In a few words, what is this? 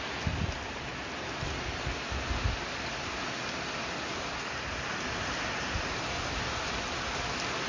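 thunderstorm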